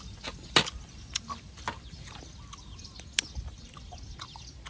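Metal spoon clicking and scraping against a raw oyster shell as the meat is scooped out: a scatter of light clicks, two sharper ones about a second in and past three seconds in, over a steady low rumble.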